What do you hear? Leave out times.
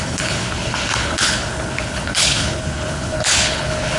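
Leather arm guard being handled and strapped onto a forearm.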